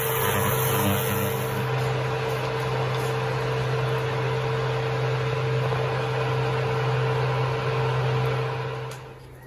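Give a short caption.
Steady electric kitchen hum with a low tone while noodles cook in a pan of water on a glass cooktop.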